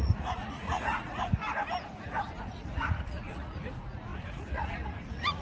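A dog barking and yipping in short calls at intervals, over faint voices in the background.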